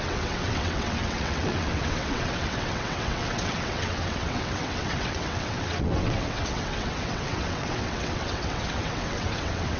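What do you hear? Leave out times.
Steady rain falling, an even hiss throughout.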